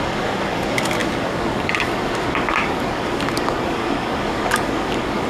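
Metal spoon scooping salsa in a stainless steel pot, clinking against the pot a few times, mostly about one and a half to two and a half seconds in, over a steady low hum.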